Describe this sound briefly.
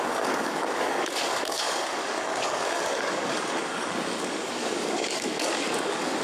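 Road bike rolling on pavement, heard from a helmet camera: steady tyre and wind noise with a few sharp clicks or knocks.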